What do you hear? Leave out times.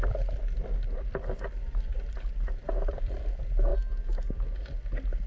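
Underwater sound through an action camera's housing: a steady low rumble of moving water, with gurgling and scattered sharp clicks as gloved hands dig and fan the sand and rubble on the reef floor.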